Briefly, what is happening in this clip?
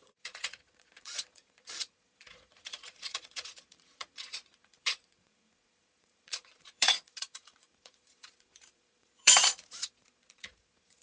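Small metal and plastic parts of a computer CD-ROM drive clicking and clattering as it is taken apart by hand: irregular sharp knocks.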